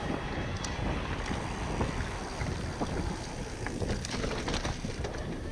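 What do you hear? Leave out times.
Wind buffeting the action camera's microphone over the rumble of a mountain bike's tyres on a dry dirt trail, with scattered rattles and knocks from the bike over bumps.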